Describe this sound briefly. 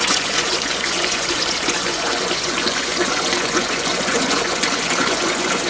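Water piped in from a stream, left running out of a pipe spout and splashing onto a wet surface: a steady trickling splash with a few sharper splashes now and then.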